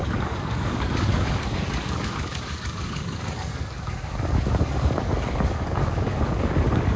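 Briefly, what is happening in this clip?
Công nông farm truck's single-cylinder diesel engine chugging as it hauls a load of crushed stone, heard from close behind, mixed with the engine of the motorbike it is filmed from.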